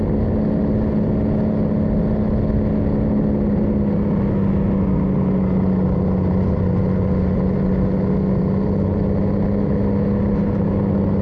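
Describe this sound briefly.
MAN LE 280 B truck's diesel engine running steadily under way, a loud constant drone.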